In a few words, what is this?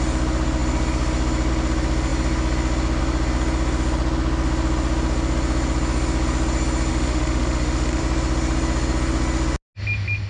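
excavator engine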